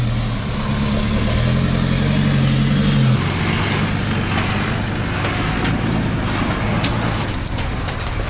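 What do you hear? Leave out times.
Four-wheel-drive utes, a Nissan Navara among them, crawling at low revs up a rutted, rocky dirt track, with stones and gravel clicking and crunching under the tyres.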